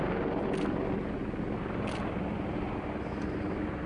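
AH-64 Apache attack helicopter flying overhead: a steady drone of rotor and turbine engines that eases slightly about a second in.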